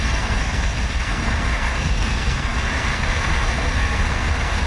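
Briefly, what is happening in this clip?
Wind buffeting the microphone of a camera on a fast-moving motor scooter: a loud, steady rush with a heavy low rumble.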